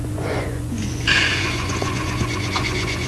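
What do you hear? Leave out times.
Dry red lentils being poured into a tall clear jar.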